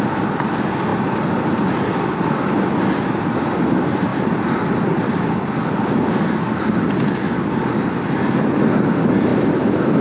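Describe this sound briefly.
Steady wind rush over the camera microphone and road tyres humming on asphalt from a road bike ridden at about 38 km/h.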